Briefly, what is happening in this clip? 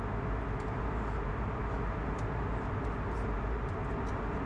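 Steady cabin drone inside an Airbus A220-300 in flight: the hum of its engines and the rush of air along the fuselage, heavy in the low end and unchanging.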